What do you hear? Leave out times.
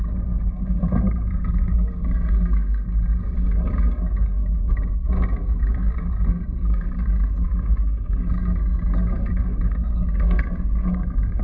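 Electric trolley car running along its track: a steady low rumble with a hum, and scattered clicks and knocks from the wheels on the rails.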